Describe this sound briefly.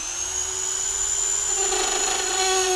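Handheld rotary tool with an abrasive cut-off wheel cutting a copper heat pipe.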